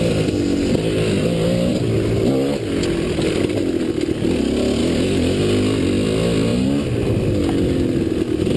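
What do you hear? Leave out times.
Enduro dirt bike engine running under riding load, its pitch climbing and falling again and again as the throttle is worked.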